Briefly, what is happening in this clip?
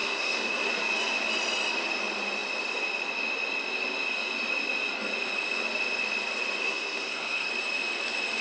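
R160 subway train rolling into the station with a steady, high-pitched squeal over the rumble of the cars.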